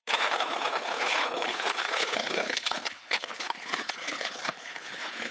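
Skateboard wheels rolling over concrete paving stones: a steady rumble with rapid clicks from the joints between the stones and a few sharper knocks from the board. It begins abruptly just after the start and eases off somewhat in the second half.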